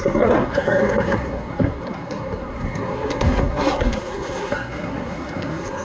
Le Port, Cassis, France - Moored boats
This was taken on a floating jetty. At the time there were a lot of tourists so the harbour was very busy and noisy, and there was nowhere to sit. I sat on the floating jetty where the sounds of the boats hitting and scraping against each other and their moorings blocked out most of the other sounds.
Recorded with ZOOM H1, end of the recording was cut due to noise from the wind.